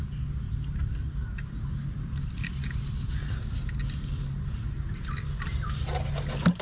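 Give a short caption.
Steady, high-pitched chorus of insects from the riverside forest, over a steady low rumble.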